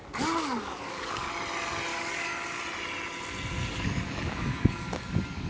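Electric motor of a HobbyKing FT009 RC speedboat whining as the boat runs, over a hiss of water. The whine starts suddenly, swoops up and back down, then holds a steady pitch and shifts again near the end. A few low knocks come in the second half.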